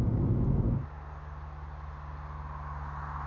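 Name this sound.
car exhaust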